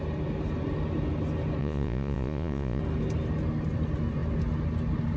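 Steady rumble of a car driving at highway speed, heard from inside the cabin: engine hum and road noise.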